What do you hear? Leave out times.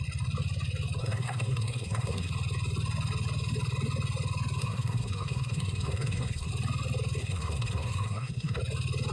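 Steady low hum of a car's engine and road noise heard from inside the cabin while driving slowly in traffic.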